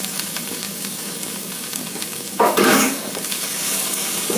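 Potato sticks and raw peeled shrimp frying in oil in a wok: a steady sizzle with small crackles throughout, and a brief louder burst about two and a half seconds in as more shrimp go into the pan.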